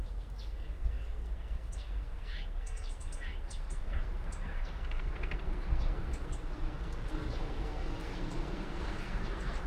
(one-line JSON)
{"title": "Taegyae Coppice 물가치들 (Azure Magpie colony)", "date": "2020-04-10 09:00:00", "description": "Azure Magpies congregate in large groups around this part of Anma-san...there is a remnant coppice remaining on flat land at the foot of the steep hillside, despite much clearing of land in the surrounding area over these last few years...the coppice provides slightly different habitat than the nearby wild hillside, and there is a lot of protection, privacy and grazing for these birds...perhaps they nest in this area of trees...the voices of these Azure Magpies are distinct from the white/black Asian Magpies, and has an interesting noisy rythymic energy...", "latitude": "37.85", "longitude": "127.75", "altitude": "117", "timezone": "Asia/Seoul"}